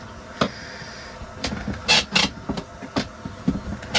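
Irregular clicks and light knocks of hand work under a boat's cabin floor, about a dozen in all, the loudest a quick pair about two seconds in.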